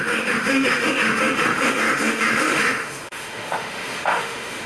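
Fast, rhythmic rasping of a hand tool scraped against a wooden box, stopping abruptly about three seconds in. After that come a few separate short brush strokes on the bare wood.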